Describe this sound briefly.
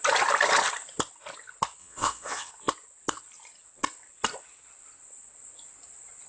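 A steady high insect chorus, like crickets, with a few bursts of splashing and rustling in a shallow water-filled hole.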